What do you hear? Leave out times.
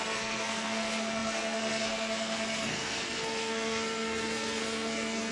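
Automatic horizontal paper baler running: steady machinery noise from its hydraulic pump and motor, with a whine at several pitches that fades and comes back now and then.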